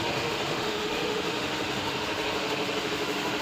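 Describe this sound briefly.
Log band sawmill running steadily as its blade saws through a log.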